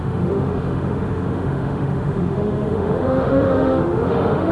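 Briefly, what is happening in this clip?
Supercharged 6.2-litre Hemi V8 of a Hellcat Redeye idling and creeping along, heard from inside the cabin.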